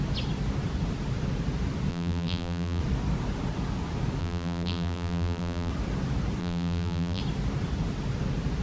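A bird gives a short, high, falling call five times at even spacing, about every two and a half seconds, over a steady low background rumble.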